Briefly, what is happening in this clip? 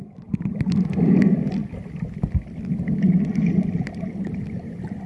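Muffled underwater sound picked up by a submerged camera.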